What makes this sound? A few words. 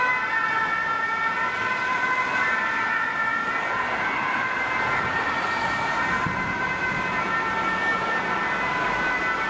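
ambulance siren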